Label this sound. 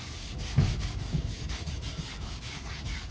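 scrub brush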